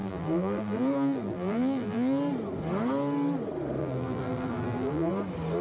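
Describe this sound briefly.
Snowmobile engine revved in short repeated bursts as the rider works the sled free where it is stuck in deep snow.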